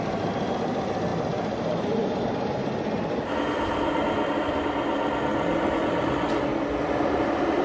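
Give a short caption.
Steady engine-like running of radio-controlled model trucks and machines.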